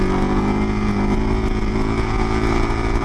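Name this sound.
motorcycle engine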